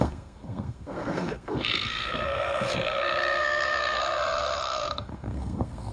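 A Patrick Star plush dog toy's built-in sound plays a burp as the pug mouths it: one long, steady-pitched burp of about three seconds, starting about one and a half seconds in. Short snuffles from the pug come before it.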